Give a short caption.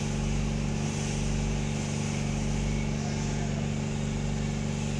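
Two electric sheep-shearing machines running: overhead motors with a steady hum, and a high buzz from the handpieces' cutters working through the fleece.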